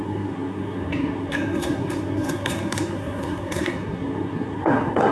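Light clicks and taps of a glass olive oil bottle and its screw cap being handled. Near the end come two loud knocks, about a third of a second apart, as the bottle is set down on the stone counter. A steady low hum lies under it all.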